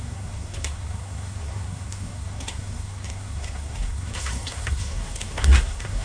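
Computer mouse and keyboard clicks over a low steady hum: a few isolated clicks at first, then quicker clicking and a few dull thumps in the second half.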